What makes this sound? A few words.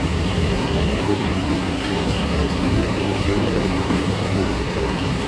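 motor hum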